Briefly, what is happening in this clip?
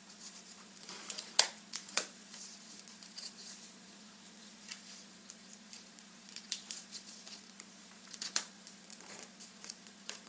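Origami paper being folded and creased by hand: scattered crisp crackles and rustles at irregular moments, over a steady low hum.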